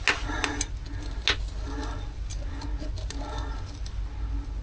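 Caulk gun clicking twice, about a second apart, as the trigger is worked to push sealant out around the fan housing, with fainter handling sounds in between.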